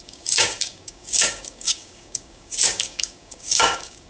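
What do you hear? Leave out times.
Kitchen knife chopping celery into small squares on a cutting board.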